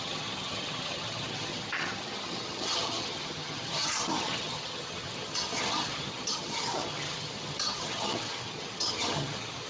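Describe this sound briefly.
A metal spatula scraping and clinking irregularly against a metal kadai as chicken is stirred and turned, dry-fried without oil, with the pan sizzling steadily underneath.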